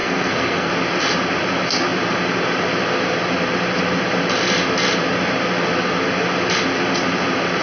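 Knife scraping and cutting at the skin of a prickly pear cactus pad on a plastic cutting board: a few short scratchy scrapes, with a sharp click about one and a half seconds in and a longer scrape near the middle. Under it, a steady hum of room noise.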